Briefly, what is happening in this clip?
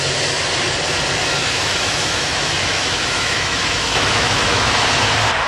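Airbus A330 airliner's twin jet engines running at taxi power as it rolls past, a loud steady whine and rush.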